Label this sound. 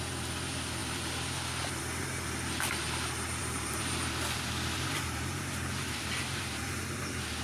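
PVC pipe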